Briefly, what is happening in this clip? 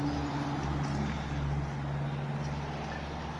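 A road vehicle's engine passing.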